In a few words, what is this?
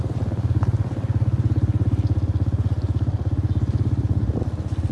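motorbike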